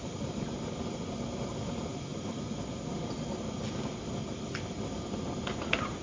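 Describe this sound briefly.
Lit Bunsen burner's gas flame giving a steady rushing hiss under a heating sample.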